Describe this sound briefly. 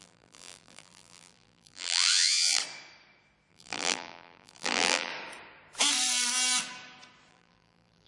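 Orgapack OR-T 250 battery strapping tool running its motor in several loud bursts, one of them rising in pitch, as it tensions and welds plastic strap.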